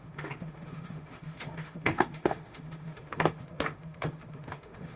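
Irregular clicks and taps of kitchen handling, mostly a metal fork tapping and scraping in a plastic tray while raw chicken is mixed with salt, pepper and seasoning. A steady low hum runs underneath.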